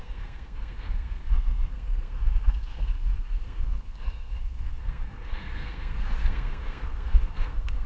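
Wind rushing over the microphone of a mountain bike's ride camera, over the tyres rolling on dirt and small rattles and clicks from the bike. A louder hiss rises about five and a half seconds in and fades near the end.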